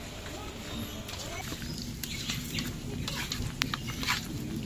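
Soft clicks and wet scrapes of a hand mixing catfish pieces on a steel plate, with a few sharper clicks around the middle. Birds chirp faintly in the background.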